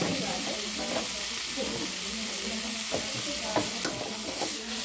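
Tomato and bell pepper pieces sizzling in a hot stainless steel pan, a steady frying hiss. A few sharp metal clinks of the utensils come in the second half.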